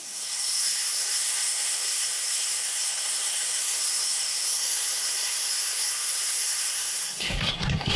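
Metal-cutting bandsaw notching a steel piece: a steady hiss with a faint steady whine. Near the end, steel pieces knock and clatter loudly on the workbench.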